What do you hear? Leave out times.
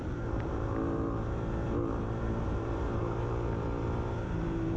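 Motorcycle engine running while being ridden, heard from on the bike, its pitch rising and falling as the rider speeds up and slows down.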